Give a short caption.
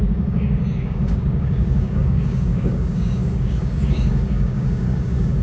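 Steady low rumble of a passenger train running along, heard from inside the carriage.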